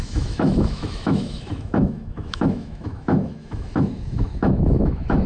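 Small waves slapping against a boat hull in a quick, uneven run of dull knocks, two or three a second. Wind hisses on the microphone, strongest in the first couple of seconds.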